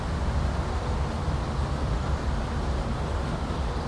Мемориальный комплекс Бабий Яр.Пение птиц и шум улицы